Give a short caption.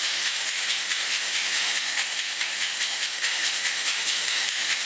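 Ice rattling hard inside a Boston shaker, metal tin over mixing glass, as a cocktail is shaken.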